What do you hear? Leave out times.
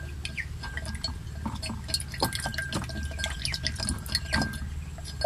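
A plastic teaspoon stirring flour into hot water in a glass, clicking and tapping against the sides in quick, irregular taps with a faint slosh of liquid.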